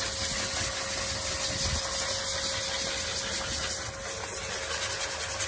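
High-velocity pet dryer running steadily, a loud rush of air from its hose nozzle over a motor whine held at one pitch, blowing the water out of a wet Samoyed's thick coat.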